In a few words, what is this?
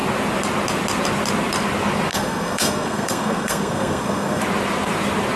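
egg cracking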